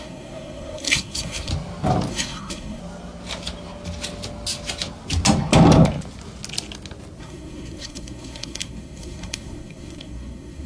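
Scattered small clicks and knocks over a faint steady hum, then a loud thump with a rustle about five and a half seconds in, after which the hum is gone and only faint handling noise remains.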